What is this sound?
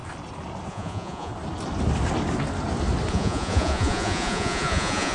Soundscapes > Urban
Bus passing by 22
Where: Hervanta Keskus What: Sound of a bus passing by Where: At a bus stop in the evening in a cold and calm weather Method: Iphone 15 pro max voice recorder Purpose: Binary classification of sounds in an audio clip